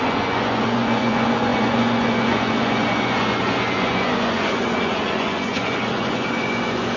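A heavy Mercedes-Benz multi-axle dump truck's diesel engine running steadily as it drives over gravel, with a thin high whine coming and going.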